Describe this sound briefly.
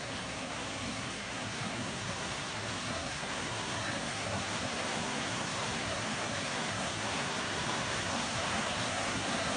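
A small waterfall pouring over a rock ledge into a pool makes a steady rushing of falling water.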